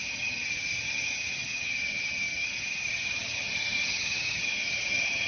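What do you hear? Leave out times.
Small electric remote-control helicopter (Gyro S113G) in flight, its motor and rotors giving a steady high whine.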